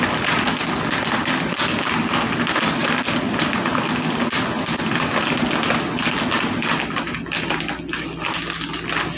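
Large resealable plastic bag being pressed shut along its zip seal: a rapid, irregular run of small clicks and plastic crinkling as the fingers work the track closed, thinning out near the end.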